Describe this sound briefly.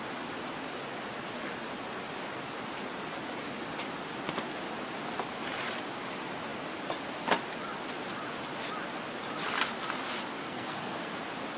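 Steady rush of running water throughout, over which scattered sharp clicks and clinks of metal tarp poles and camp gear being handled come and go, with a few short bursts of rustling.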